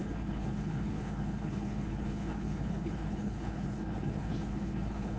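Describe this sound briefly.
An engine idling steadily throughout.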